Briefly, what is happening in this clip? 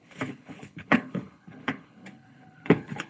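Irregular metallic clicks and knocks of hand tools turning and seating the fixing screws of a washing machine's gearbox in its steel mounting plate.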